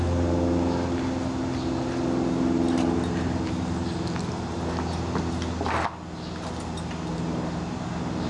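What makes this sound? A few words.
motor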